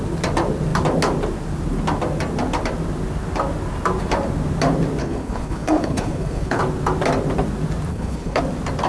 Wolbrom, Polska - Melting snow
Melting snow, handy recorder zoom h4n
Wolbrom, Poland, 13 November 2016